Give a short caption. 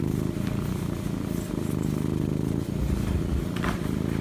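White Scottish Fold cat purring steadily while its cheek and chin are scratched. The low purr swells and fades with each breath and grows louder as it goes on, with a few faint clicks.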